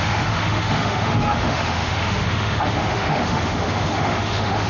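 Dump truck's diesel engine running while its raised bed tips out a load of rocks and dirt: a steady low drone under a constant rushing noise.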